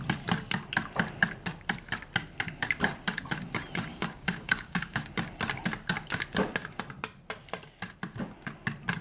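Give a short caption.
Eggs and cream being beaten by hand in a stainless steel bowl.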